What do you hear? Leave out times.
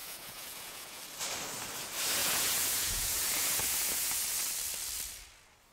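Green Funke Rauchspur Geschwader smoke-trail flying spinner firework: the lit fuse sizzles.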